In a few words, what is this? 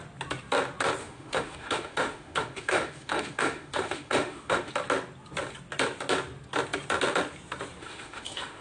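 stirring utensil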